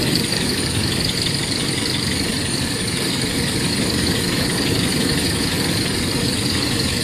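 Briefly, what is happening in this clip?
Toilet paper production line running.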